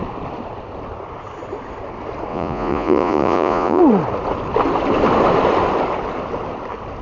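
Sea water washing and lapping at the shore, swelling for a few seconds past the middle. About three and a half seconds in comes one short call that rises and falls in pitch.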